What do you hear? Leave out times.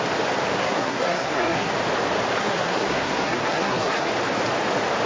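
Small mountain creek rushing steadily, an even, unbroken wash of running water.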